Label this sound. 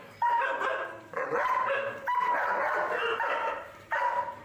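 dog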